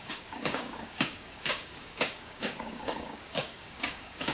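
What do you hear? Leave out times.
Three juggling balls being caught and thrown in a column pattern.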